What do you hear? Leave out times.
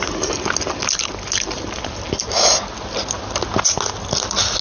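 Close-miked chewing and biting of yellow rice and chicken curry eaten by hand, with many irregular wet mouth clicks and smacks.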